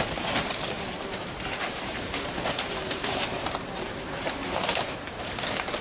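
Steady high-pitched insect drone, with scattered light clicks and taps over it.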